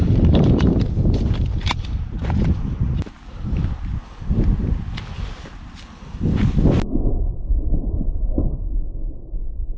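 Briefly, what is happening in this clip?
Footsteps crunching over dry twigs and stones while wind rumbles on the microphone.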